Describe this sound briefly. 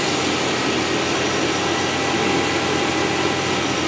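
1998 Chevy 2500 pickup's 5.7-litre V8 starting up on a freshly fitted serpentine belt.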